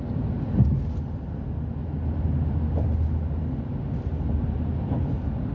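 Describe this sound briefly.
Steady low rumble with a few faint short knocks.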